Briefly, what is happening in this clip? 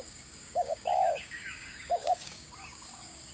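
Spotted doves cooing.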